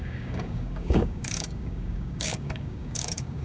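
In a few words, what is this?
ratchet wrench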